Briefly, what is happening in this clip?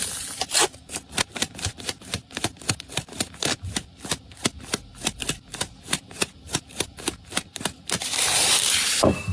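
Close-up handling sounds.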